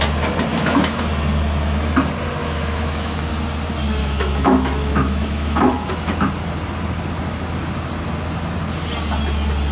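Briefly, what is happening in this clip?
Hyundai 230 excavator's diesel engine running with a steady low drone, with frequent sharp knocks and clanks from the bucket and machinery working against a granite block.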